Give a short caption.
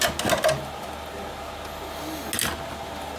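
A few faint clicks and light metal handling noises as the perforated sheet-metal top cover of a Soviet C1-94 oscilloscope is freed and lifted off.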